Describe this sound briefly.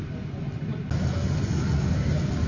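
Restaurant room noise.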